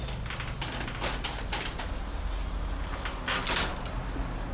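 Hand work on a road bike in a repair stand: a string of short clicks, rattles and scrapes of metal parts and tools, the loudest nearly four seconds in, over a steady low hum.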